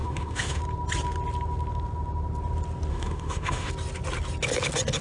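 A ferro rod scraped with a striker into a tinder bundle to throw sparks: a few short, scratchy strikes spaced apart. About a second before the end the sound turns louder and denser.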